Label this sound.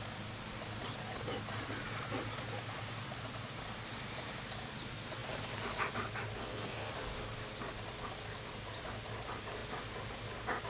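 insects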